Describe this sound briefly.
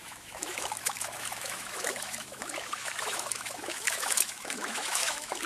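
Shallow lake water sloshing and splashing unevenly as two hooked perch are pulled in through the shallows toward the bank.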